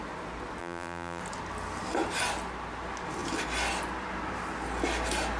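Kitchen knife slicing raw chicken breast into strips on a wooden cutting board. There are short scraping cuts, a sharp knock of the blade on the wood about two seconds in, and a lighter knock near the end.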